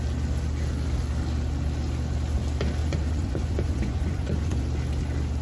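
Hamburger Helper pasta and sauce simmering in a skillet with a soft, steady bubbling hiss over a low steady hum. A few light clicks come from a wooden spatula stirring against the pan.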